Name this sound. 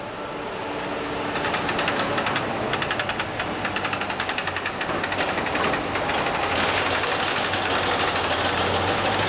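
hydraulic breaker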